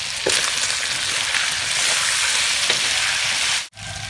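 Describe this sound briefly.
Cubes of pork sizzling as they are stir-fried in a metal wok, a metal spatula scraping and clicking against the pan.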